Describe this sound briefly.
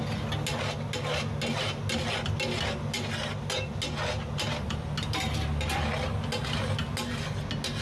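A metal spatula clatters and scrapes on a flat iron griddle as pav bhaji is stirred and fried, with frying sizzle and a steady low hum underneath.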